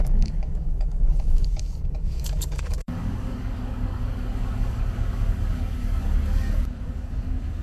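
Truck driving slowly, heard from inside the cab: a low rumble with scattered light clicks and rattles. About three seconds in it cuts abruptly to a steadier low hum with a faint steady tone.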